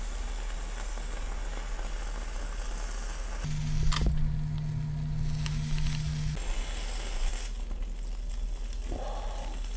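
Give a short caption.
Beef steak sizzling steadily on a ridged grill pan over a small brazier fire.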